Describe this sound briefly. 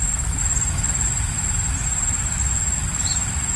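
Insects chirring in one steady high-pitched drone, over a low rumble.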